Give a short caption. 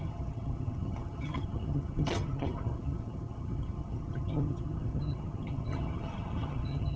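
Small towboat's outboard motors running at low speed, a steady low hum, with a few knocks and clunks.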